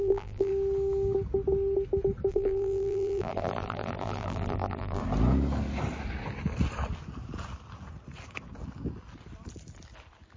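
BMW 540's parking-sensor warning beeping at one steady pitch, short beeps running into two longer held tones as the car closes on an obstacle while parking, stopping under three and a half seconds in. After that comes a car's engine and tyres on gravel, loudest about five and a half seconds in, then fading.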